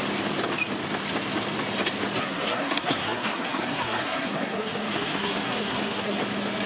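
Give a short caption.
Cat D6R crawler bulldozer's six-cylinder diesel engine running at a steady note while its steel tracks clank and rattle as it moves and pushes earth with the blade.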